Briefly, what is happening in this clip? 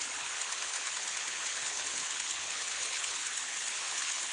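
N gauge models of E351 and E233 series trains running on elevated model track.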